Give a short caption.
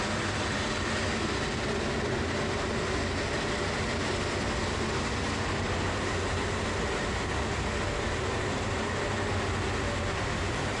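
Tennant 5700 36-volt walk-behind floor scrubber running: a steady whir of its electric vacuum and scrub-brush motors as it picks up water from the floor.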